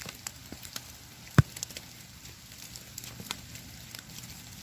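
Wet snowfall pattering on a boulder and the leaf litter around it: a steady hiss with scattered small ticks, and one louder thump about one and a half seconds in.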